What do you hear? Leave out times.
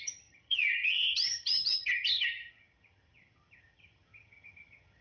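Orange-headed thrush singing.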